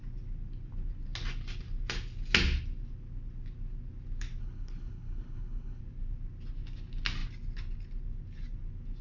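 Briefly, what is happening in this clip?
Paper cutouts being handled and pressed onto an easel board: scattered rustles and light taps.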